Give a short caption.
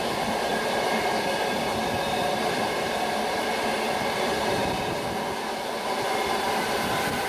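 Steam-hauled passenger train running along the track.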